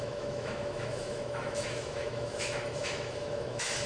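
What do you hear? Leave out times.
A steady low hum with a handful of short, sharp clicks scattered through it.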